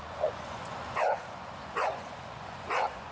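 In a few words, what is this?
dog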